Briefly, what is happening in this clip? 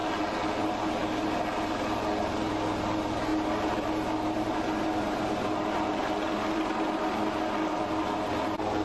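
Advanced Light Helicopter (HAL Dhruv) hovering.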